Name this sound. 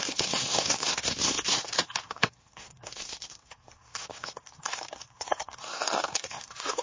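packaging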